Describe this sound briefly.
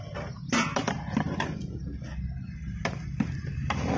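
Metal ladle knocking and scraping against a large aluminium cooking pot as rice is stirred into boiling biryani stock: irregular sharp clicks and scrapes.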